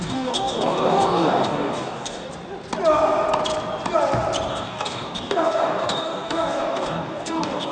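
Tennis ball struck by rackets in a doubles rally: several sharp hits spread over the few seconds, ringing in a large hall, with voices calling out between them.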